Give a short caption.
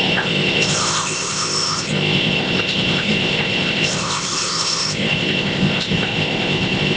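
Table saw running steadily with a constant blade whine while it rips strips from a dark wenge board.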